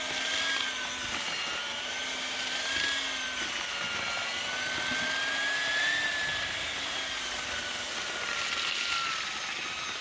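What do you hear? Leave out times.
Eibenstock twin-paddle electric mixer running steadily as it whisks freshly slaked quicklime and sand into hot-mixed lime mortar in a metal dustbin. Its motor whine wavers slightly in pitch as the load on the paddles changes.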